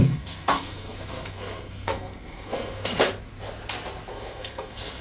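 Metal tension bar clinking against chain-link fence mesh as it is threaded through the mesh loops: about half a dozen irregular sharp clinks, the heaviest a knock with a dull thud just after the start.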